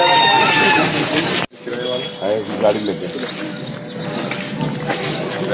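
A rooster crowing once, a single drawn-out call of about a second that falls slightly in pitch, over background voices. The sound cuts out abruptly a little under one and a half seconds in, leaving faint voices.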